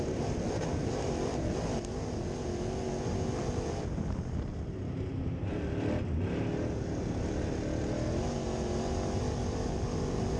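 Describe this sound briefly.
Crate late model dirt race car's V8 engine running at racing speed, heard from inside the cockpit.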